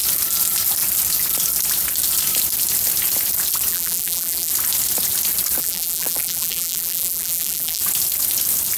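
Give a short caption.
Steady freezing rain, with many small drops ticking as they strike ice-glazed ground and puddles of standing water.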